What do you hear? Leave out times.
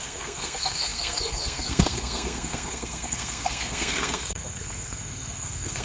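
Outdoor rural ambience.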